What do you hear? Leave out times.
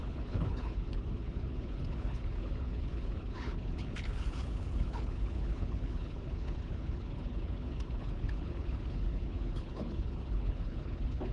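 Steady drone of a boat's engine, with a constant low hum and rushing noise throughout and a few faint ticks.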